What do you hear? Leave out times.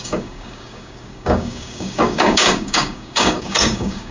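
Irregular metal clicks and clinks of the steering arm and its bolts being fitted against the front spindle bracket.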